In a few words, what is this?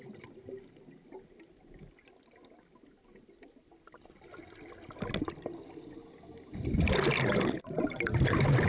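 scuba bubbles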